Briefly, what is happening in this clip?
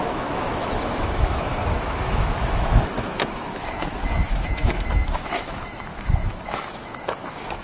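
A car's steady rumble.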